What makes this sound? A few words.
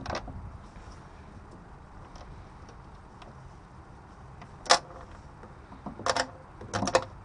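screwdriver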